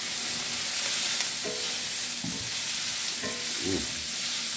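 Sliced bell peppers and onions sizzling in a hot cast iron skillet, freshly splashed with liquid smoke, as a spatula stirs them around the pan. The sizzle is a steady hiss.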